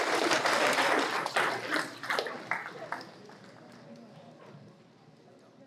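Audience applauding, dense at first and then dying away about three seconds in.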